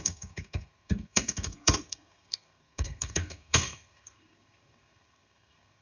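Keystrokes on a computer keyboard typing out a short command, in two quick bursts with a pause of about a second between them, the last keys struck about four seconds in.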